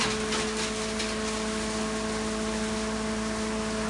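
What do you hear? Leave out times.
Wood shavings making machine running with a loud, steady hum.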